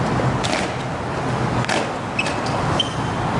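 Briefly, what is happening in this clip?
Longboard deck and urethane wheels knocking on concrete during freestyle flip tricks: a series of sharp clacks as the board is flipped, slapped down and caught, over steady outdoor noise.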